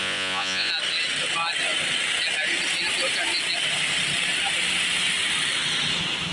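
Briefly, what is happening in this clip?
Steady din of road-paving machinery and street traffic, with engines running and people talking in the background.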